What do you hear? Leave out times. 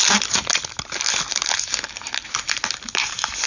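Foil wrapper of a trading card pack crinkling and tearing as it is opened and the cards are pulled out.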